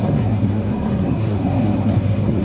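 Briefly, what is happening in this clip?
Steady low machine hum of a convenience store's appliances.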